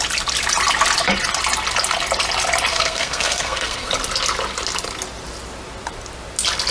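Broth poured from a glass measuring cup into a pot around browned pork roasts, splashing and trickling for about five seconds, with one light knock about a second in. A brief last splash comes near the end.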